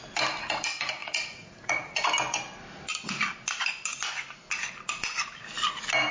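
Metal spoon stirring in a glass pitcher of milk and condensed milk, clinking against the glass again and again at an uneven pace.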